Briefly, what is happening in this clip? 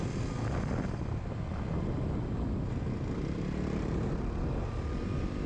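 Off-road motorcycle engine running steadily as the bike is ridden. Its pitch rises and falls with the throttle under a heavy rushing noise.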